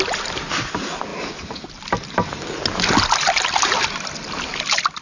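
Water splashing and sloshing in a rubber-mesh landing net as a smallmouth bass flips about and a hand holds it down, busiest about two and a half seconds in.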